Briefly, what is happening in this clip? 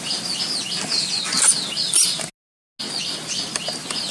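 A steady run of rapid, high-pitched animal chirps or peeps. A few sharp knocks.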